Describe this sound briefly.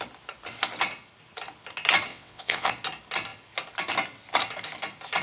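Plastic latch and hinge of a white pressure-mounted safety gate clicking and knocking as it is worked by hand and the gate is swung open and shut: a long run of irregular sharp clicks, some in quick clusters.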